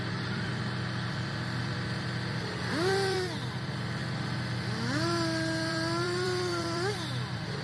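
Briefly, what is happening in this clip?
Chainsaw revving and cutting through a fallen pine trunk, with its pitch wavering up and down as it works.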